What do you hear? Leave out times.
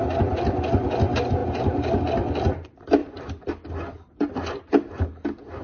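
Electric sewing machine running steadily, stitching hook-and-loop tape onto vinyl.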